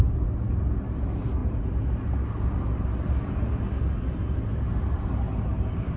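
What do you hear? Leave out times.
Low, steady rumble of a car driving slowly in city traffic, heard from inside the cabin, rising and easing a couple of times.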